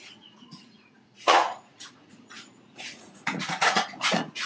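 Baby macaque scrabbling on and burrowing its face into a fleece blanket: short rustling scuffs, one about one and a half seconds in and a quick run of them near the end.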